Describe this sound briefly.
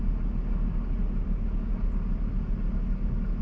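Steady low rumble of a car driving on city streets.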